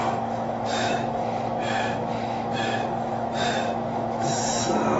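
A man breathing hard in short, forceful bursts, about one to two a second, while straining against a leg press at the point of muscular failure. Under the breaths runs the steady hum of the motorised ARX leg press, which stops a little after four and a half seconds in.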